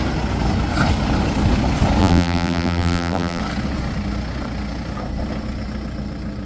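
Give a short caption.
Force Gurkha 4x4's 2.6-litre diesel engine running at low revs as the vehicle crawls over a muddy, rocky track, with its tyres grinding over mud and stones.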